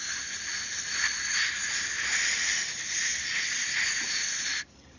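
A steady airy hiss that cuts off suddenly near the end.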